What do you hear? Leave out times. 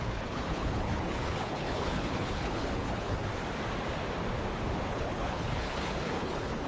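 Whitewater river rapids rushing around an inflatable raft: a steady, loud, unbroken wash of churning water.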